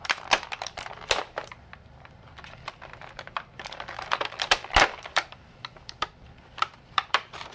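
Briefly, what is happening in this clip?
Clear plastic packaging crinkling and crackling in irregular bursts, with many sharp clicks, as it is handled and an action figure is worked out of its plastic tray.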